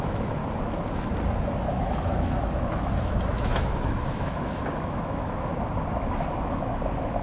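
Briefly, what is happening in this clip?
City street traffic.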